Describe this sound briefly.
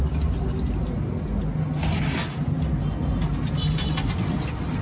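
Hot oil sizzling and bubbling in a large iron wok as papad chips fry and are lifted out with a metal slotted skimmer.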